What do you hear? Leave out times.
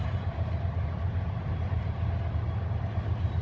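Diesel-hauled freight train of Norfolk Southern locomotives passing at a distance, a steady low rumble with faint steady higher tones over it.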